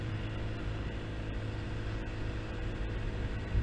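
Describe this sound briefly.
Yamaha Zuma 50cc scooter engine running at steady cruising speed.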